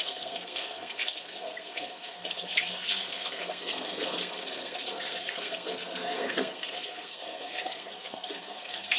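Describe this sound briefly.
Shower spray running steadily over hair and shoulders as shampoo is rinsed out.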